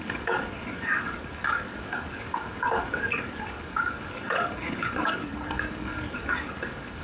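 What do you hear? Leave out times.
Pickleball paddles striking a plastic ball: scattered sharp pops, mostly faint.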